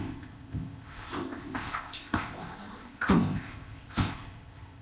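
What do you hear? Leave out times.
Wrestlers' bodies thudding and scuffling on interlocking foam mats during a takedown.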